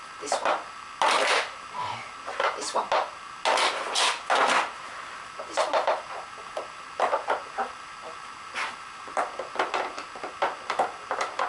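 Dog sniffing hard and nosing at a plastic Nina Ottosson Dog Twister puzzle toy, with irregular short sniffs mixed with clicks and scrapes of the plastic pieces.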